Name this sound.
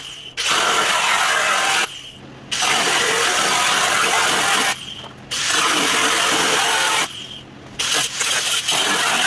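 angle grinder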